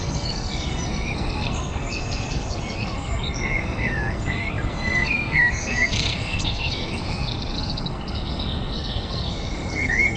Vallée des Traouiero, Trégastel, France - Blackbirds, Evenings birds in the valley [Valley Traouïero]
Début de soirée. Le chant des oiseaux résonnent dans la clairière de la vallée. Merles.
Early evening. The birds singing resound in the clearing of the valley. Blackbirds.
April 2019.
Bretagne, France métropolitaine, France, 22 April 2019